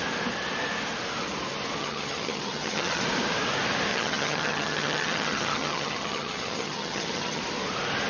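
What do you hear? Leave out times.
Steady, loud rushing hiss of water.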